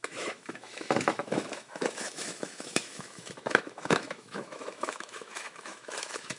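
Clear plastic shrink wrap being torn and crumpled off a box of trading cards: a fast, irregular crinkling crackle that starts about a third of half a second in.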